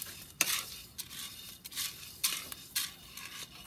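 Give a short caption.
Wooden spoon stirring coffee beans as they roast in a round cast iron pan.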